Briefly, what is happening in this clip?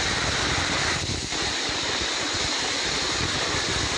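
Heavy rain falling steadily: a dense, even hiss of downpour with no thunder or other distinct sounds.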